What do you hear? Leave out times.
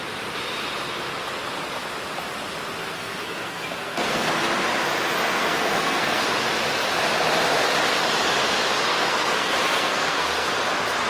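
Steady city street traffic noise.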